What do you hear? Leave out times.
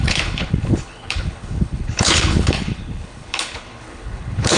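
Montesa Cota 260 single-cylinder two-stroke being kick-started cold after a rebuild.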